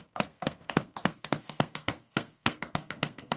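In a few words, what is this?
stick beating bread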